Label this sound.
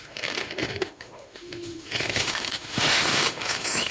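rustling brush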